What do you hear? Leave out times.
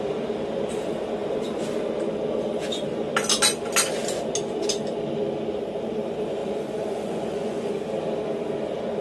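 A quick cluster of sharp metal-on-metal clinks as a steel twisting wrench is fitted onto a red-hot railroad spike held upright in a bench vise, over a steady background drone.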